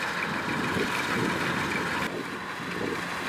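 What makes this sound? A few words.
combine harvester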